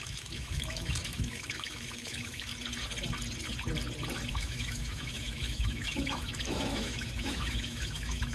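Water gushing steadily out of an air-conditioner condensate drain pipe and splashing onto gravel. The line is being flushed with pressurized water from inside to clear the white 'dirty sock' residue clogging it.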